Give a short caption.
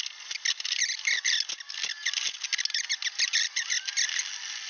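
Hand tools clicking and scraping on plastic parts in a car's engine bay, with short squeaks as the lubricated plastic pieces are pried and worked loose.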